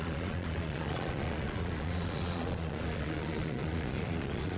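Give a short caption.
RC drift cars, including a 4WD Blaze DFR, whining high as their electric motors spin up and down through the drifts, the pitch rising and falling again and again over a steady hiss.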